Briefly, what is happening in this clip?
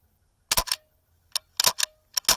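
Airsoft gunfire.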